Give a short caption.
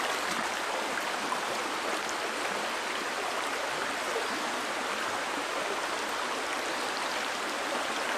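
A small wooded stream running over riffles, a steady rush of water.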